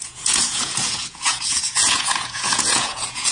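Sheets of paper rustling and crinkling in irregular bursts as hands handle them and tape down a flap.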